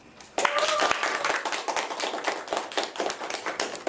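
Audience applauding, the clapping starting suddenly about half a second in.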